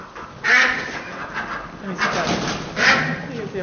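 Ducks quacking: three loud, harsh calls, about a second in, around two and a half seconds, and just past three seconds.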